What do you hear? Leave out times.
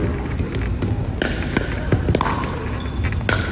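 Pickleball paddles hitting a plastic pickleball back and forth in a drill rally.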